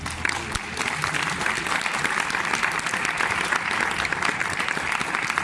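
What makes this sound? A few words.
applause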